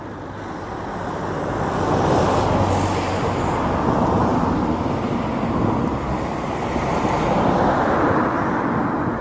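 A passing vehicle: a rushing noise that swells up about one and a half seconds in, holds, eases briefly and swells again.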